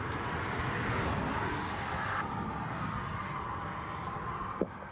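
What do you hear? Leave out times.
Highway traffic going by, a steady rushing noise, with one vehicle's pitch falling as it passes.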